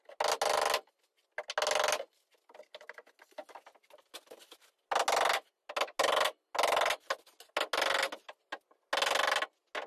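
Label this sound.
power screwdriver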